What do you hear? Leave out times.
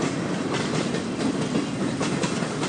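Freight cars (boxcars and a tank car) rolling past, their wheels clicking steadily over the rails.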